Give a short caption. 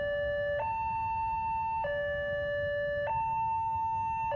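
Railway level-crossing alarm sounding, the common two-tone type.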